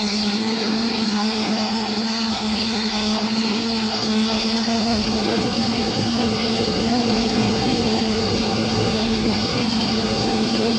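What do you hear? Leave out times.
Quadcopter drone's electric motors and propellers humming loudly and steadily, with a high whine above, the pitch wavering briefly a couple of times.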